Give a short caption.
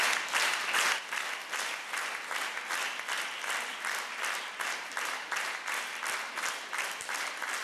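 Theatre audience applauding a curtain call, a dense clatter of many hands that begins suddenly and later settles into more even, rhythmic clapping.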